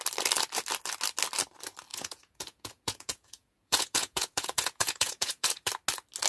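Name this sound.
candy wrapper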